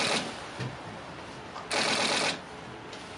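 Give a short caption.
Camera shutters firing in rapid bursts of continuous shooting: three bursts of fast clicking.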